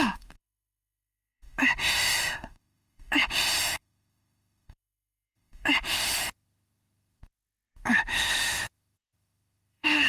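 A person's voice making repeated straining efforts: a short falling sound, then five short grunts about two seconds apart, each trailing off into a breathy sigh, with silence between them.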